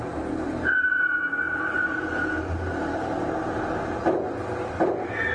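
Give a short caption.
Concertina reeds sounding long held chords over a low hum.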